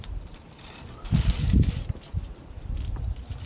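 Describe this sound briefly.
Via ferrata lanyard carabiners clinking and scraping against the steel safety cable and rock as climbers move up, with scattered sharp metallic clicks.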